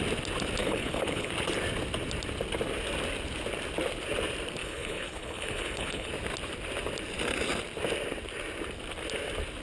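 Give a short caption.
Mountain bike rolling over a dirt trail: tyres crunching on loose dirt and gravel, with the frame, chain and parts rattling in frequent clicks and knocks over bumps.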